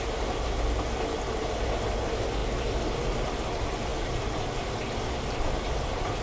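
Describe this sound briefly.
Bosch front-loading washing machine filling with rinse water while the drum turns the laundry.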